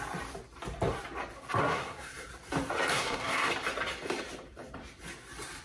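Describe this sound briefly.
Cardboard shoebox being handled and rummaged through: irregular rustling and scraping of cardboard and packaging, with a few soft knocks.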